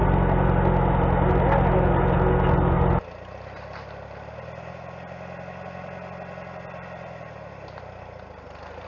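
Tractor engine running steadily, loud and close for about three seconds, then suddenly much quieter and more distant as the tractor drives along.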